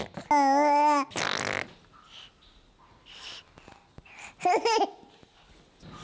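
A baby cooing and laughing. A couple of breathy bursts come in the first two seconds around one drawn-out high coo, then short giggling squeals about five and six seconds in.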